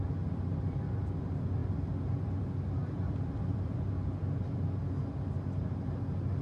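Steady cabin noise of an Embraer E190 in flight. The GE CF34-10E turbofans and the airflow make a deep, even rumble, with a faint steady hum above it.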